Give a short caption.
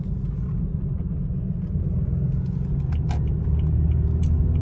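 BMW 4 Series driving on the road, heard from inside the cabin.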